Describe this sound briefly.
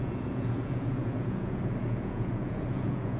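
New York City Subway 3 train of R62 cars pulling alongside the platform and slowing to a stop, with a steady low hum and rumble from the cars.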